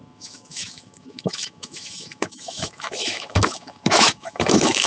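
Plastic wrapping on a trading-card box rustling and crinkling as gloved hands handle it. It is soft at first, then turns into loud, dense crinkling for about a second and a half near the end.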